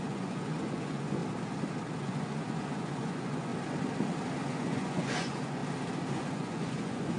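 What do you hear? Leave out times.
2014 Mustang GT's 5.0 L Coyote V8 with Roush axle-back mufflers cruising at a steady speed, heard from inside the cabin as a steady low exhaust drone. One brief sharp click late on.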